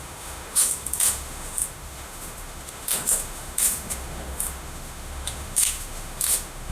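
Crisp fried papad crunching as it is bitten and chewed: a series of sharp, crackly crunches at uneven intervals.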